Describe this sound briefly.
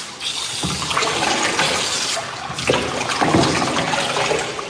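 Running water splashing over a dog's wet coat and into a bathing tub, getting louder and softer as the stream moves.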